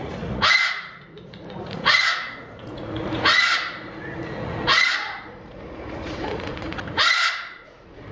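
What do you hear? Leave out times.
Amazon parrot calling.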